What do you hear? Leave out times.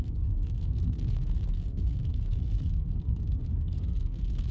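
Car cabin noise while driving on a wet road: a steady low rumble of engine and tyres.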